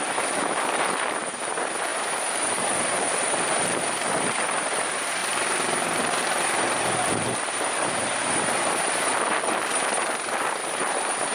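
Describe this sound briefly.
Bell 412EPI twin-turbine helicopter with its four-blade main rotor running steadily at take-off power as it lifts off and climbs away.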